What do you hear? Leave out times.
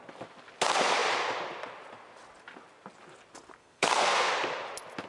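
Glock pistol firing about twenty shots, mostly in quick pairs, each shot ringing off in a long echo.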